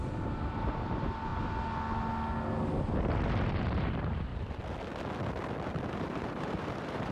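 Evinrude outboard motor running at speed on a small skiff: a steady engine hum over rushing water. About three seconds in the hum gives way to gusting wind noise on the microphone.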